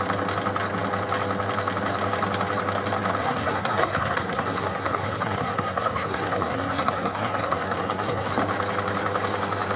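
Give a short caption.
Metal-working lathe running with a four-jaw chuck spinning while an M6 thread is power-tapped into an aluminium block with a hand-held tapping holder.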